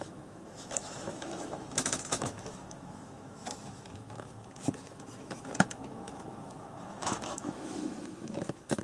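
Hands handling a hard-plastic RC buggy: scattered small clicks, taps and rattles, with two sharper knocks about four and a half and five and a half seconds in.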